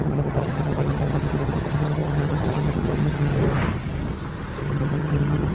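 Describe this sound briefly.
Snowmobile engine running at speed, a low drone that swells and eases, under heavy wind buffeting the microphone.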